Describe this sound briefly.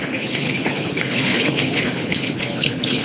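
A person chewing tender boiled chicken and rice close to the microphone, with scattered small wet mouth clicks and smacks.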